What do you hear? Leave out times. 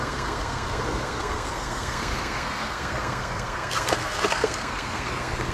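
Steady rushing background noise.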